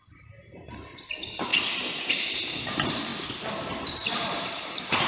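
Badminton play in a large hall: sharp racket-on-shuttle hits and court noise over a steady hiss that rises after about a second of quiet.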